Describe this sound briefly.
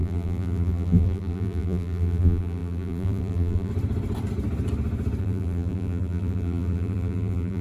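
A steady low rumble.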